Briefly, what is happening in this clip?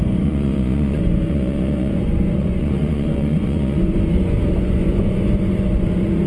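John Deere 75D excavator's diesel engine and hydraulics running steadily under load, heard from inside the cab as the operator works the boom and bucket; the drone rises and falls a little as the hydraulics are worked.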